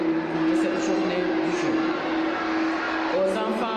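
Indistinct voices in a large, echoing hall over a steady low hum, with a burst of talk near the end.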